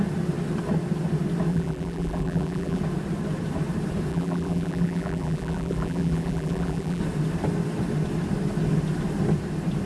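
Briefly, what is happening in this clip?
Steam locomotive running, heard close up from a microphone mounted at its front: a steady low rumble of the engine and its wheels on the rails.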